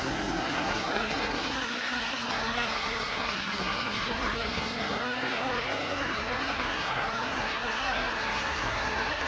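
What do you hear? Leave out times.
A pack of sports racing cars passes at speed, several race engines revving and changing gear at once.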